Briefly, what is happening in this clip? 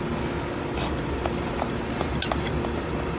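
A spoon clinking and scraping against a glass bowl of rice: a few short, light clicks.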